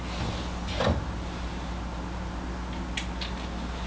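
Marker pen squeaking on a whiteboard in two quick short strokes a little after three seconds in, over a steady low room hum. A soft thump comes about a second in.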